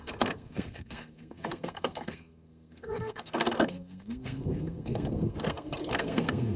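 Ratchet wrench clicking and metal clinking as a seized, rusted rear-beam mounting bolt on a Renault Twingo is worked loose, with a low wavering creak through the second half.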